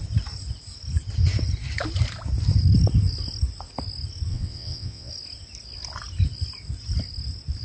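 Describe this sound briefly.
Insects chirring steadily in one high, pulsing tone.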